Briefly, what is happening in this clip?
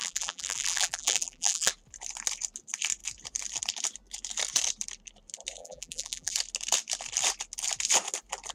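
Foil wrapper of a trading-card pack being torn open and crinkled by hand.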